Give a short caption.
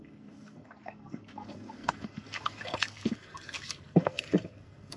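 Water splashing and dripping at the boat's side as a striped bass on a rope stringer is lifted and moved in the water. The splashes come irregularly.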